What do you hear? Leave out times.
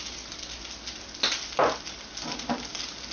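Egg fried rice sizzling in a wok, with a metal ladle scraping and knocking against the pan now and then.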